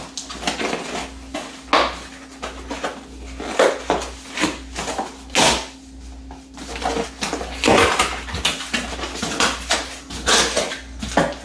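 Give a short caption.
Cardboard FedEx shipping box being opened and handled by hand: irregular scrapes, rustles and knocks of cardboard.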